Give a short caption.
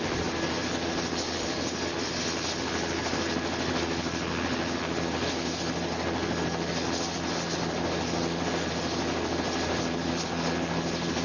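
Bell 206 JetRanger III helicopter running on the ground during start-up, its turbine engine whining steadily with the main rotor turning.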